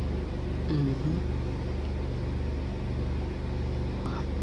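Steady low background hum in a room, with a short murmured 'hmm' about a second in.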